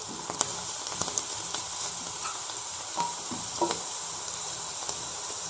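Chopped vegetables sizzling in oil in a frying pan, just softened under the lid, as a spatula stirs them, with a few light scrapes and knocks of the spatula on the pan.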